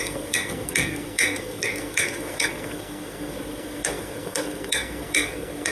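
Kitchen knife cutting through a slab of homemade tofu and clicking against the ceramic plate beneath at each stroke: two runs of quick, sharp clicks, about two to three a second, with a short pause between them.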